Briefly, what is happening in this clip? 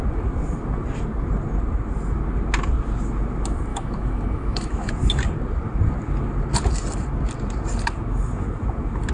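Car driving slowly over a rough dirt desert track, heard from inside the car: a steady low rumble of engine and tyres with scattered clicks and rattles from the bumpy ground.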